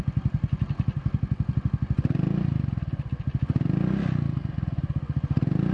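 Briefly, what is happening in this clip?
Yamaha X-Ride scooter's single-cylinder four-stroke engine idling through a Proliner racing exhaust, a fast, even thudding with a mellow note.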